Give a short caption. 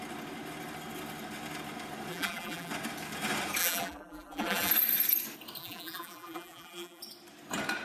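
Bench drill press boring holes in a solid copper bar held in a machine vise.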